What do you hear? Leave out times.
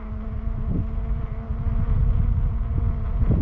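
Wind buffeting the microphone as a loud low rumble.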